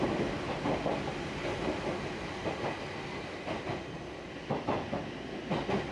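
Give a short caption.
Fukui Railway Fukubu Line electric train running at speed, heard from inside the car: wheels clacking steadily over rail joints.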